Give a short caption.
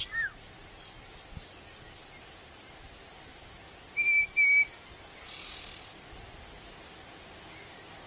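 Common iora (sirtu) calling.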